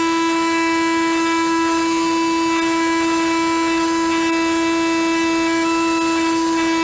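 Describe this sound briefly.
Model airplane's motor and propeller running at steady throttle, heard close up from the onboard camera as a loud, constant whine.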